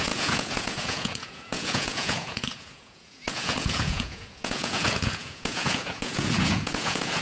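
Fireworks display: many sharp bangs and dense crackling in quick succession. There is a brief lull about halfway, then the bangs come thick again.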